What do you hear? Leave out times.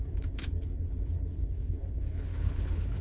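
Steady low drone of the ferry's engines and hull vibration inside a small capsule cabin.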